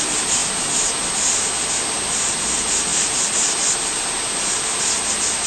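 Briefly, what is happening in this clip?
Coloured pencil scratching on colouring-book paper in runs of quick short shading strokes.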